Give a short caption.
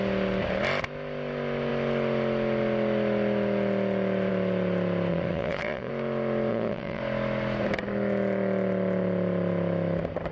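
Mercedes C63 AMG V8 exhaust at the tailpipes, its note falling steadily as the car slows, with several sharp cracks on the overrun.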